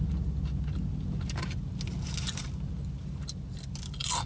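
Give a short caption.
Close-up chewing and crunching of SunChips multigrain chips and chip crumbs.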